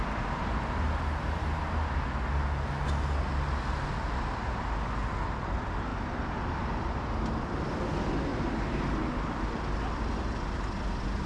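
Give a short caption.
Steady road traffic passing on a wide multi-lane boulevard: tyre hiss over low engine rumble, swelling a few times as nearer vehicles go by.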